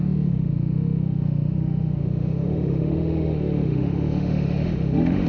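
Dirt bike engines running: the Honda CRF250RX's single-cylinder four-stroke engine ticks over close by, and another dirt bike climbs the hill toward it. The climbing bike's engine rises in pitch and gets louder about five seconds in.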